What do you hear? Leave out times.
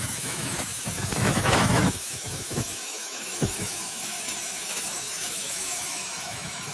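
AG60 plasma cutting torch hissing steadily as its arc cuts through 12 mm (1/2 inch) steel plate.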